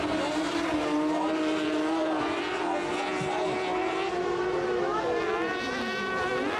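Engines of several 650 cc autocross special buggies racing, heard together with their notes overlapping. One engine holds a steady high pitch for most of the time, then several notes rise and fall as drivers lift off and accelerate, with one climbing near the end.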